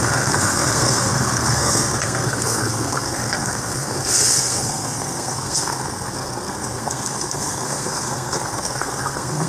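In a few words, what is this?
boiling stock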